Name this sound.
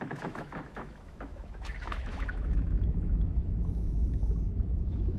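water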